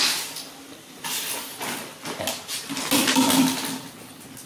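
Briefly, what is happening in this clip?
Red plastic wastebasket knocked and scraped about on a tiled floor, with sharp clatters.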